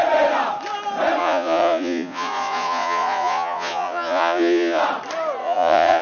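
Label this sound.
crowd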